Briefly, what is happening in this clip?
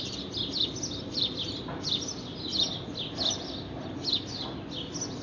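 Birds chirping.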